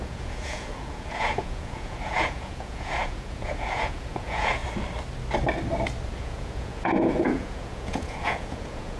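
Plastic spreader scraping body filler across a foam mold and a cardboard mixing board: short strokes at about one a second, with one louder knock about six and a half seconds in.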